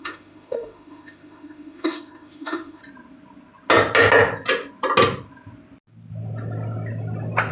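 A plastic rice paddle scraping and knocking against the inner pot of a rice cooker as cooked rice is stirred, with a burst of loud knocks and clicks about four to five seconds in. After about six seconds a steady low hum begins.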